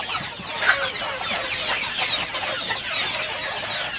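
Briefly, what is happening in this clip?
A flock of two-month-old Aseel desi chicks cheeping all at once, many short high calls overlapping.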